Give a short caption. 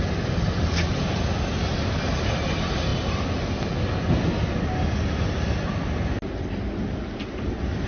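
Steady low rumble of city street background noise, with no distinct events standing out.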